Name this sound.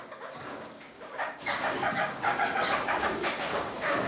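parakeet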